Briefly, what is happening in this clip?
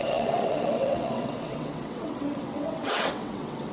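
Karate Ibuki breathing in its third pattern.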